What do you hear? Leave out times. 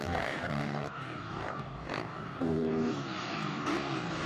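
Yamaha YZ450F motocross bike's single-cylinder four-stroke engine ridden hard, its pitch repeatedly rising and falling with throttle and gear changes.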